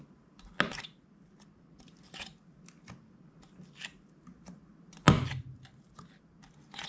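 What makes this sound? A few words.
slime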